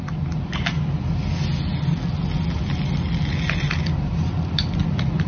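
Diamond painting in progress: a few faint, scattered clicks and light rustling as a drill pen picks up and presses resin drills onto the canvas, over a steady low hum.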